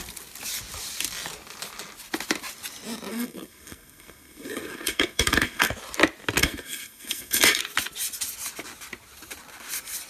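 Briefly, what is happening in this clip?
Hard plastic clicks and knocks from handling a Hart cordless stick vacuum's clear dust bin. There is a cluster of clicks.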